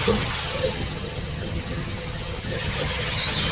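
Steady high-pitched insect chorus droning without a break, with a few faint short gliding calls about half a second in.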